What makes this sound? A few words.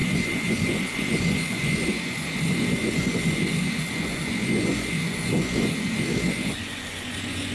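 machine polisher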